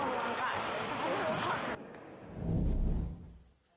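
Curling arena sound of players' voices calling over brooms sweeping the ice, cut off abruptly about two seconds in. Then a deep whooshing boom from a broadcast graphic stinger swells and fades to near silence.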